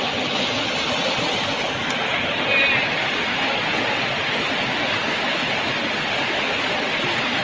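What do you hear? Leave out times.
Water rushing steadily over rocks at a small waterfall and river rapids.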